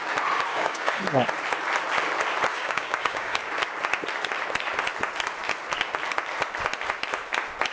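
An audience applauding, many hands clapping steadily, with a brief spoken "yeah" partway through.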